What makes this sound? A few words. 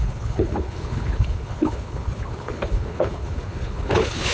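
water lapping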